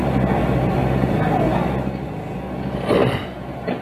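Car engine idling with a steady low hum, picked up by the dashcam inside the stopped car.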